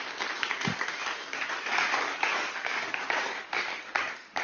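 Congregation applauding, many hands clapping, dying away near the end.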